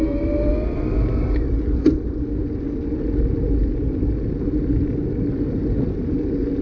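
A bicycle rolling along asphalt with wind on the microphone: a steady low rumble with a constant hum. A faint rising whine fades out about one and a half seconds in, and there is a single sharp click just after it.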